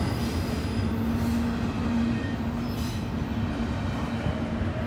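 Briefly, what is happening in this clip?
Double-stack intermodal freight train rolling past at close range, a steady rumble of wheels on rail.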